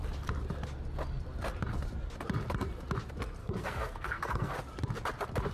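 A basketball being dribbled on an outdoor court: a run of quick bounces.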